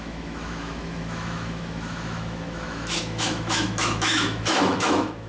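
Cordless drill/driver driving screws into the pine staircase in a run of short bursts from about three seconds in, over a steady low hum.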